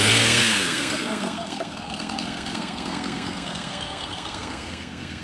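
Chainsaw revved hard for about a second and a half, its pitch rising and then falling back, then running on steadily at idle.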